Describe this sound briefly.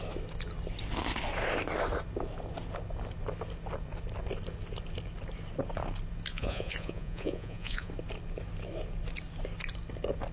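Close-miked chewing and wet mouth sounds of soft vegetable khichuri eaten by hand.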